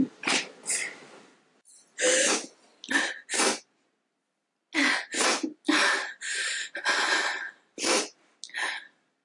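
A woman crying: a run of short sobbing breaths and sniffles, with a pause of about a second just before halfway.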